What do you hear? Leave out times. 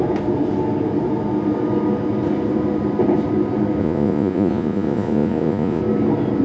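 Inside a Class 385 electric multiple unit running at speed: steady wheel-on-rail rolling noise with a hum running through it and a few faint clicks from the track.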